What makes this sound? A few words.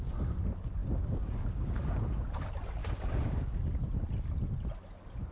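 wind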